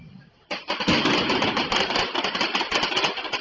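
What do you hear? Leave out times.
Mascletà firecrackers.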